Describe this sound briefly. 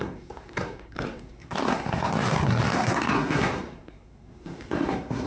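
Wall-to-wall carpet being cut with a utility knife and pulled up: a few short scraping strokes.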